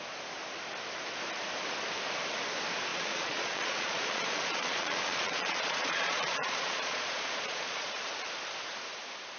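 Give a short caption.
Small mountain creek rushing over rocks in white water.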